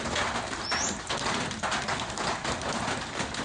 Soundscapes > Nature
Drizzle drips from awning morning ambience 07/05/2022
country, drips, drizzle, drops, farmlife, field-recordings, water